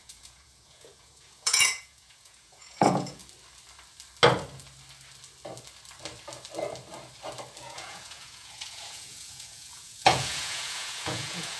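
Zucchini-carrot dosa frying in oil on a hot pan, with a few sharp knocks and scrapes of a metal spatula against the pan. About nine and a half seconds in, a loud sizzle starts suddenly as the dosa is turned over onto the oiled pan, and it carries on.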